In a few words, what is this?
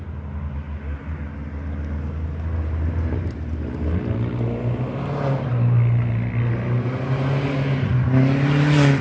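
race car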